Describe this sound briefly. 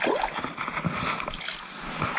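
A hooked bass thrashing and splashing at the water's surface as it is fought in close to shore, in a string of irregular splashes and sloshes.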